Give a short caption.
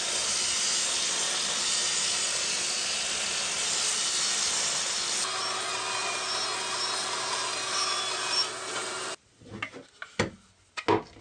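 Makita miter saw's motor spinning up.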